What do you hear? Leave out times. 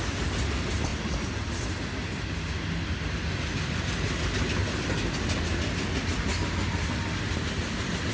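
Freight train cars (hoppers, gondolas and boxcars) rolling past close by.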